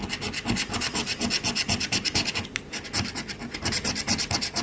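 A coin scratching the coating off a paper scratch-off lottery ticket in rapid back-and-forth strokes, about eight to ten a second.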